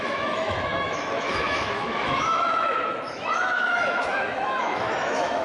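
Basketball game on a hardwood court: the ball bouncing and sneakers squeaking in short squeals, with voices shouting and echoing in the gym.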